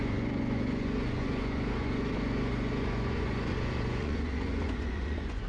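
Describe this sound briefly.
Honda Africa Twin's parallel-twin engine pulling the bike up a rocky dirt trail, its note shifting up and down with the throttle.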